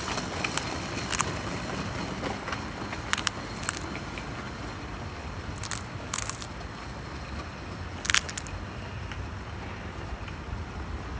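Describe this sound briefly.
City street ambience.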